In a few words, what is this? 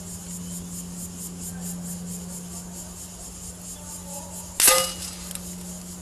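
air rifle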